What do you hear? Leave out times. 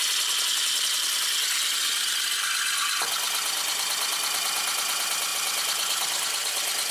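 3D-printed PLA wobbler (oscillating-cylinder) model air engine running fast on about 3 or 4 pounds of compressed air: a steady rapid clatter with the hiss of its exhaust.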